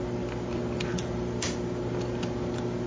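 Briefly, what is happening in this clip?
Small sharp clicks and ticks of a Lishi HU100 pick working inside a Chevrolet car door lock, its lifter probing the wafers one position at a time, a few scattered clicks over a steady low hum.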